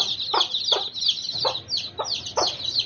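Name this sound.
chicken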